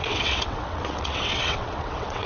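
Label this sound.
hand auger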